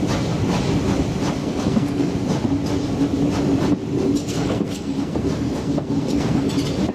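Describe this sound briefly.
Heritage steam train running, heard from a carriage window: wheel clatter over the rail joints and rushing air over a steady low drone.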